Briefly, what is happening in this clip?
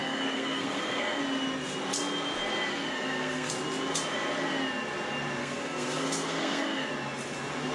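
Oreck upright vacuum cleaner running steadily, its motor whine wavering slightly up and down as it is pushed back and forth over a rug. About ten sharp clicks are scattered through it as bits of debris are sucked up.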